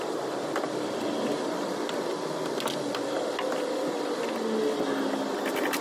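Ratchet straps being tightened around a pallet of bottled water in a cargo van: scattered sharp clicks, then a quick run of clicks near the end, over a steady hum.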